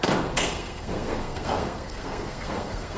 ratingen, cromforder allee, cromford museum
water frame - mehrteilige webanlage, sukzessive ein und ausgeschaltet - im industrie museum cromford - im hintergrund der zentrale wasserantrieb
soundmap nrw
topographic field recordings and social ambiences